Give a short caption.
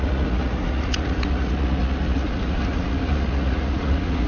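Steady low motor hum over outdoor background noise.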